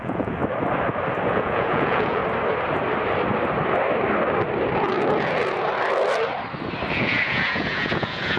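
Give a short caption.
Eurofighter Typhoon fighter jet flying by, its twin EJ200 turbofan engines loud throughout.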